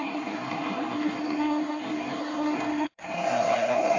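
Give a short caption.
Screw press for solid-liquid separation running as it dewaters fungus residue.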